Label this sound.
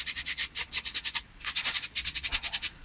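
ratchet wrench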